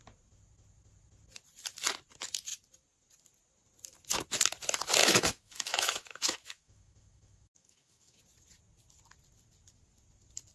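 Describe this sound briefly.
Thin plastic piping bags filled with glitter slime crinkling and rustling as they are snipped open with scissors and squeezed. The sound comes in several loud bursts separated by quieter stretches.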